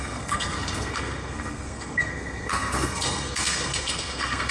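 Light clicks and taps of plastic toy train wagons being handled and coupled together, with two sharper clicks a little after halfway.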